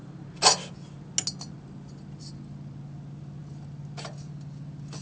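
A tight rubber V-belt being worked by hand onto the cart's metal pulleys: a few short scrapes of belt on pulley and light metallic clinks, scattered through, over a steady low hum.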